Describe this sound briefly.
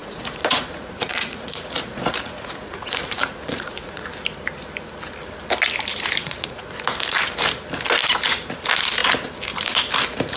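Clay cracking.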